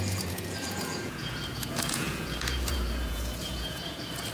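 White snow slime studded with polymer-clay fruit slices being pressed and pulled apart by hand, giving a faint crackle with a few sharp clicks about two seconds in.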